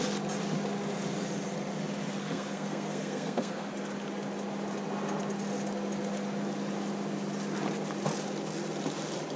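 4x4 off-road vehicle running steadily on a trail, a constant engine drone under a broad rumble, with a few light knocks now and then.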